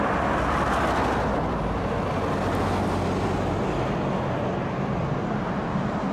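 Road traffic noise: the tyres and engines of passing cars, slightly louder about a second in, with no siren to be heard.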